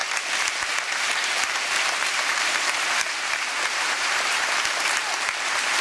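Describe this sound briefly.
Audience applauding steadily, a dense even clatter of many hands clapping.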